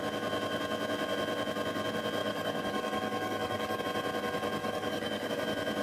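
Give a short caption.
Bell 205A-1 (Huey) helicopter heard from inside the cabin while climbing out after takeoff: the steady, rapid beat of the main rotor under the constant whine of the turbine engine and gearbox.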